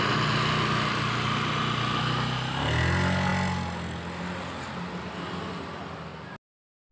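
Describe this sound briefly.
Honda Beat scooter's single-cylinder engine running.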